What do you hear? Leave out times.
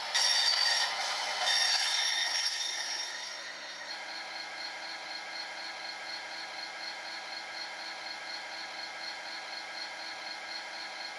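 Diesel engine sound of a Northern Ireland Railways class 111 locomotive (EMD 645 engine), running steadily with an even throb, played by a model's DCC sound decoder through its small speaker.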